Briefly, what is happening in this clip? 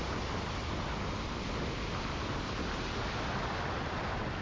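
Ocean surf breaking and foaming whitewater washing in close by, with wind buffeting the microphone.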